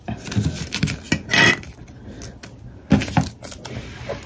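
Hands handling a small drone and its plastic packaging: rustling and crinkling with small clicks and knocks, the loudest a short, sharp crinkle about one and a half seconds in and two knocks around three seconds in.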